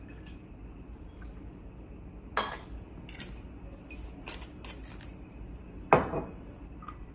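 Glass gin bottle and metal jigger handled on a stone bar top. A sharp clink comes a little under two and a half seconds in, then a few light clicks as the bottle is recapped. About five and a half seconds in there is a loud knock with a smaller one just after, as the bottle is set down on the counter.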